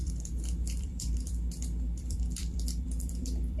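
Clear plastic tape crinkling and crackling in a string of small, irregular clicks as it is wrapped around the handles of two plastic spoons. A steady low hum runs underneath.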